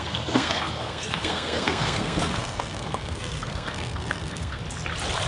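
Surf washing on the beach, with wind on the microphone and scattered light clicks.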